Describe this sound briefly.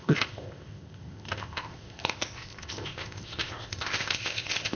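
Crinkling rustles and scattered sharp clicks and knocks of things being handled at a desk.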